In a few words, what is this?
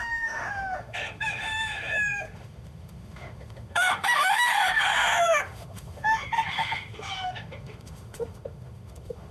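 rooster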